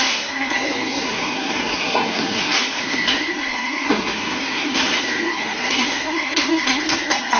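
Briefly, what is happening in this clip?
Electric centrifugal juicer running loudly while coriander and carrots are fed down its chute. Its whine keeps dropping in pitch and recovering as the motor takes the load of each piece.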